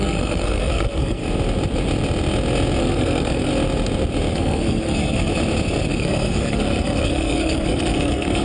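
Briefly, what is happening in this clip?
Falcon XP ultralight's engine and propeller running steadily, heard from the open cockpit with wind rushing over the microphone during the landing approach.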